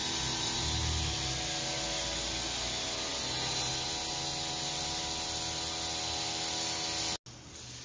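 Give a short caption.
A machine running steadily with a hiss and a humming whine made of several steady tones.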